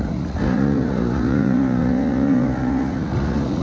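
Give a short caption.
KTM motocross bike's engine revving hard, its pitch climbing and dropping again and again as the rider works the throttle and shifts gears.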